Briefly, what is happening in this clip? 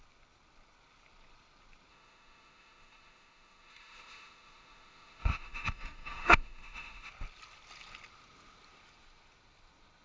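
Small sea waves lapping and sloshing close by.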